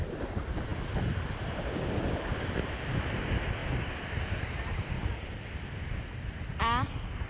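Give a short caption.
Ocean surf washing onto a sandy beach, with heavy wind buffeting the microphone as a steady low rumble.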